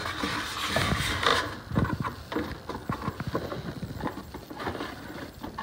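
Handling noise of toy packaging: a run of light, irregular knocks and clicks with some rustling as a styrofoam insert, cardboard box and plastic toy truck are handled.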